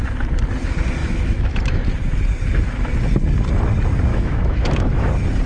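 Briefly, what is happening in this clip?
Wind buffeting the microphone as a Polygon Square One mountain bike is ridden fast down a rough dirt and rock trail, with a steady rumble of tyres on dirt and scattered knocks and rattles from the bike over bumps.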